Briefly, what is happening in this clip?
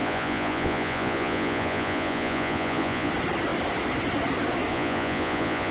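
A battery of truck-mounted multiple rocket launchers firing a salvo.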